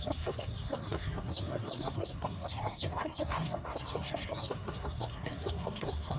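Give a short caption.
A brood of Muscovy ducklings peeping.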